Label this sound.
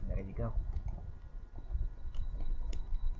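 fire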